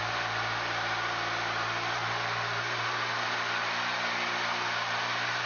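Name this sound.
motorcycle engine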